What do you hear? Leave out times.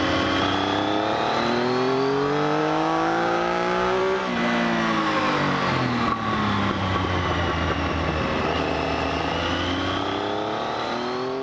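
Triumph Tiger 800's three-cylinder engine, recorded on the bike at track speed. The revs rise and fall over and over as the rider accelerates out of corners and rolls off or brakes into them.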